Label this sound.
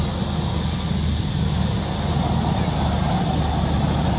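vehicle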